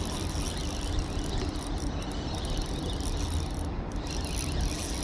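Ultralight 2000-size spinning reel giving a steady high buzz, with a few brief breaks, as a hooked fish is played on the rod, over a low rumble.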